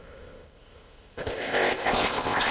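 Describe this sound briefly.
A mountain bike riding down a rough dirt trail, its tyres rolling over dirt and roots and the bike clattering with uneven knocks and rattles.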